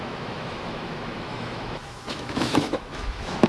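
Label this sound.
cardboard box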